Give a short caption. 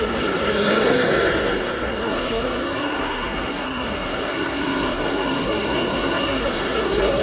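Paragon PV32R marine transmission spinning on a test dyno, a steady mechanical whine and hum made of several held tones, its pump moving fluid through the test lines.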